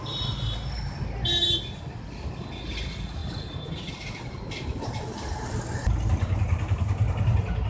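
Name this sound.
road traffic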